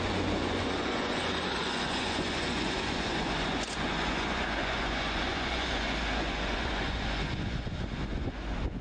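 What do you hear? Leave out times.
Two coupled Class 150 Sprinter diesel multiple units pulling out, their underfloor diesel engines running hard under power with a steady low rumble.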